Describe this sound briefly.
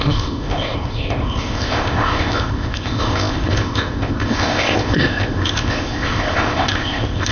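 Close-up eating sounds: chewing rice, boiled egg and meat curry eaten by hand, with many short wet mouth clicks and smacks.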